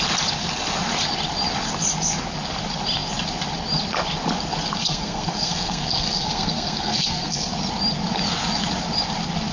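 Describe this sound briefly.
Spinning reel being cranked on a lure retrieve: faint scattered clicks and light ticks.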